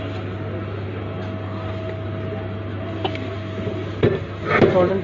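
Steady background hum of shop equipment with a thin steady whine that stops about four seconds in, then a sharp knock.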